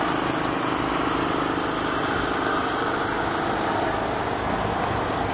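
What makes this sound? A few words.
generator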